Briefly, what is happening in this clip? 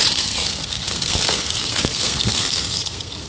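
Pumpkin leaves and bristly stems rustling and crackling as a hand pushes through them, in two main bursts with a few sharp clicks.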